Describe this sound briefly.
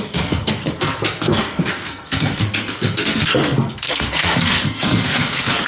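A bull terrier running down hardwood stairs, its claws and paws knocking rapidly and irregularly on the wooden steps.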